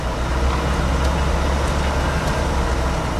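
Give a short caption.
Motorhome pulling away and driving slowly, heard from inside the cab.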